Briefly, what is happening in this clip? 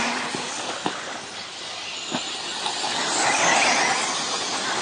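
Electric 1/10-scale four-wheel-drive RC offroad buggies racing on a dirt track: a high whine of motors and gears mixed with tyre noise.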